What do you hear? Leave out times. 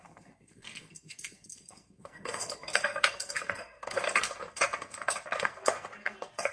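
Hard plastic dog treat puzzle clattering and rattling on a hard floor as a small dog noses and shoves it, knocking its cups about.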